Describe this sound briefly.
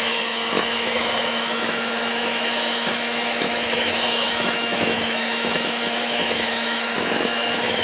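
Electric hand mixer running steadily at one speed, its beaters working almond flour into an egg-yolk and butter batter, with a few light knocks of the beaters against the bowl.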